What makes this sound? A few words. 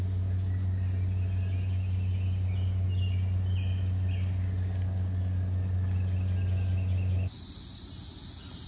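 cicada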